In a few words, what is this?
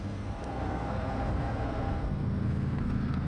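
car engine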